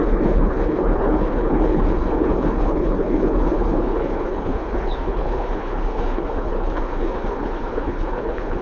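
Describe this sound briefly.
Steady low rumbling background noise.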